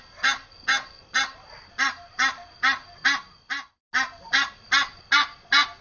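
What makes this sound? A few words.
animals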